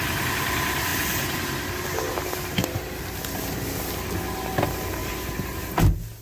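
2018 Toyota 4Runner's 4.0-litre V6 idling steadily in park, with two light clicks and a single heavy thump near the end.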